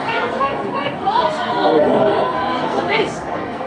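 Indistinct overlapping voices of players and spectators calling and chattering during open play, with a few high shouts rising above the rest.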